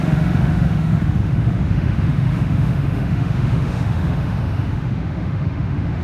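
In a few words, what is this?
background noise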